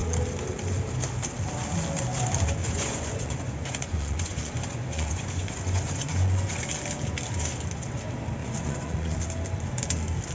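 Long green palm fronds rustling and crackling as they are handled and gathered into a bundle: soft, irregular crackles of leaf against leaf.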